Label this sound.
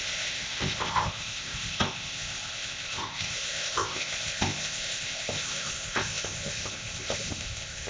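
frying food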